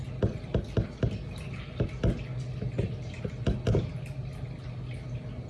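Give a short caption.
Liquid dripping from a glass bottle into a tall glass of milky liquid.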